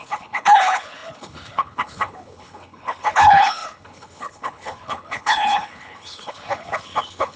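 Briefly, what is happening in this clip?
Chickens cackling.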